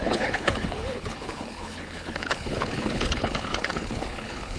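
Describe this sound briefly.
Mountain bike riding over a rough dirt trail: tyres on the ground and the bike rattling with many small knocks.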